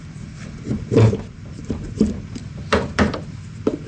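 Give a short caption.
Clicks and knocks of a new spool of wire being loaded into a MIG welder.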